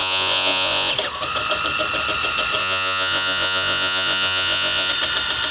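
Cordless drill spinning chimney-sweep rods and brush down a stove flue, running steadily; its pitch drops about a second in and then holds.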